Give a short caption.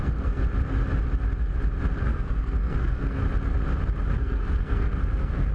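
Polaris RZR 900 side-by-side driving at speed, heard from inside its open cab: the engine runs loud and steady, holding a near-constant pitch, over a deep rumble.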